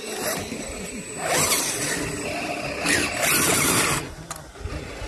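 Radio-controlled rock crawler's electric motor and geared drivetrain whining in two short bursts as it climbs over rock, about one and two and a half seconds in.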